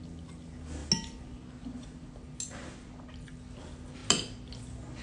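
Metal spoon clinking and scraping against a ceramic plate while eating, three sharp clinks, the loudest near the end.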